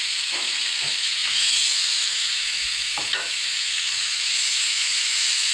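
Marinated chicken pieces sizzling steadily in hot oil in a non-stick frying pan while a silicone spatula stirs them, with a few faint scrapes. One sharp tap sounds about three and a half seconds in.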